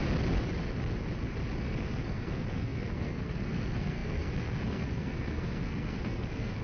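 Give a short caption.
Wind rush and engine drone of a 2015 Yamaha FJR1300ES inline-four motorcycle cruising at highway speed, heard through a helmet-mounted camera buffeted by the wind.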